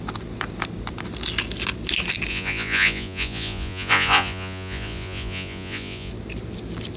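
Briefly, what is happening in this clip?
Sticky gold clay being pulled out of a plastic trinket box and squeezed in the fingers.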